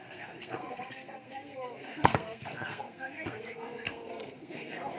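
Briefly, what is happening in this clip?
Voices of players and onlookers chattering and calling. Several sharp smacks of a volleyball being struck cut through it.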